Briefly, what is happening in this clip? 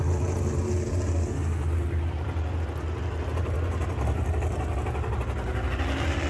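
Winged dirt-track sprint cars' V8 engines running as they circle the oval, pitch rising and falling with the throttle.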